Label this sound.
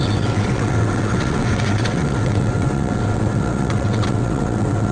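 ambient noise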